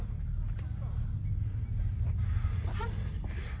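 Steady low rumble, with a brief voice sound about three seconds in.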